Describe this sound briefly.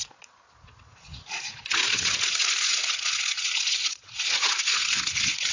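Brown paper crinkling and rustling as it is folded and wrapped around a piece of meat.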